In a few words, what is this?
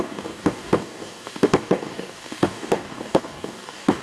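fireworks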